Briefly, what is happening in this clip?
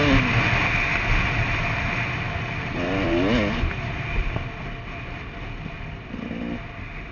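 2014 KTM 300 XC two-stroke dirt bike engine revving in short bursts on the throttle.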